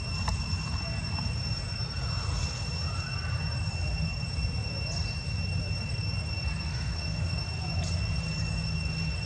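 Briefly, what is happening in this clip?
A steady, unbroken high-pitched insect drone, one even tone with a fainter overtone above it, over a constant low rumble.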